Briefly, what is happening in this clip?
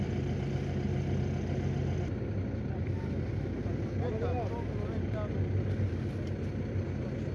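A truck's engine idling steadily, with low voices talking.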